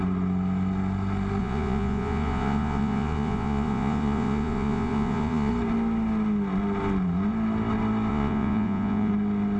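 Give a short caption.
Ducati Multistrada's L-twin engine running under way at cruising speed, heard close up with wind and road rush.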